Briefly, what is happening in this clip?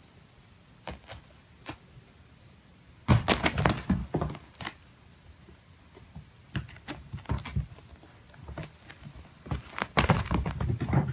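Kittens' paws batting, scrabbling and thumping on a tatami mat as they pounce on a small toy, in irregular bursts of knocks and scuffs.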